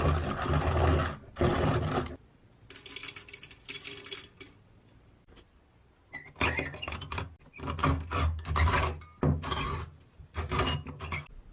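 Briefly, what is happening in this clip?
Restored Peugeot hand-crank coffee grinder being cranked with coffee beans in it: clattering and crunching in several bursts with short pauses between.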